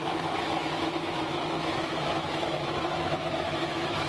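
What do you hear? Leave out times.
Waste-oil burner firing at full power into a steel-drum furnace: a loud, steady rush of flame with a steady hum running through it, which sounds like a rocket or a jet engine on takeoff.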